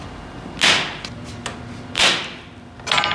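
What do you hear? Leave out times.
Handheld stud welder firing number 10 studs onto steel sign letters.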